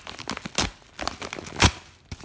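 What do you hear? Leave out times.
Kraft paper mailer being handled and torn open: paper crinkling and ripping.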